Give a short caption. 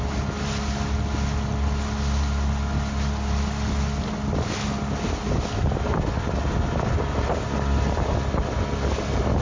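A small motorboat's engine runs steadily while water rushes and splashes along the hull and wind buffets the microphone.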